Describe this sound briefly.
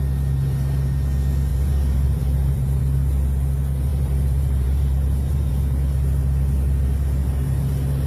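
Turboprop aircraft's engines and propellers droning steadily, heard inside the cabin, with a deep low hum.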